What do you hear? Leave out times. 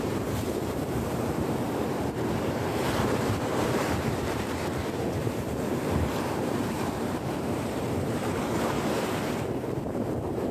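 Shallow surf washing up onto a sandy beach, with wind buffeting the microphone.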